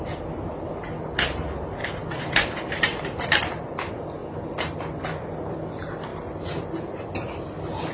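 A person chewing food with the mouth closed: faint, scattered soft clicks and crackles, most of them in a cluster a second or two in.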